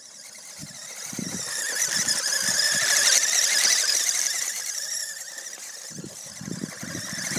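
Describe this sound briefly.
Vintage Tamiya Grasshopper RC buggy's stock brushed electric motor whining at a high pitch, swelling loud and fading again several times as the car speeds toward and away.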